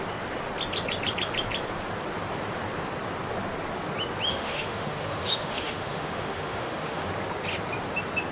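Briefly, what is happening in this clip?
Several songbirds chirping and singing in short phrases and quick trills, scattered throughout, over a steady background hiss of outdoor noise.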